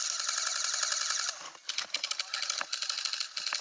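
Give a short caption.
Airsoft electric rifle firing full-auto.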